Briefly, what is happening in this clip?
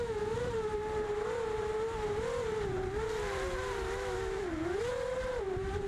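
Onboard sound of an FPV racing quadcopter on a 4S battery: its brushless motors and propellers whine, the pitch rising and falling constantly with the throttle, over a low rush of wind on the onboard microphone.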